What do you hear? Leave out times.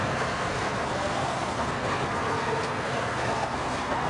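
Street traffic of motorbikes and cars running past, with car horns honking.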